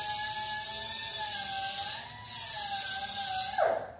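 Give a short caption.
Handheld power grinder trimming the edge of aluminum sheet.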